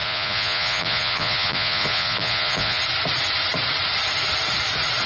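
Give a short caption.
Sliced onion, carrot and bell pepper frying in an aluminium pot, a steady sizzle.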